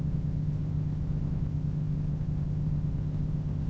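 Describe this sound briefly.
A steady low hum with fainter overtones above it, holding one pitch and one level without change.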